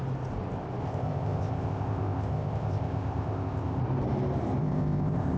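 A gloved hand rubbing olive oil over a raw cod fillet on a wooden cutting board, over a steady low hum.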